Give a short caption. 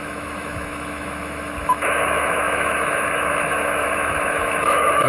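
Shortwave receiver static on the 8992 kHz military HF channel between voice calls: a steady hiss with a faint low hum.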